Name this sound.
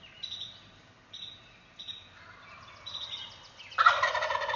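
wild turkey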